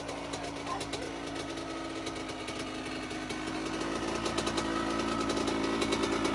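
Suzuki RM85's 85cc single-cylinder two-stroke engine running steadily, fitted with a brand-new piston and being run in. It grows louder through the second half.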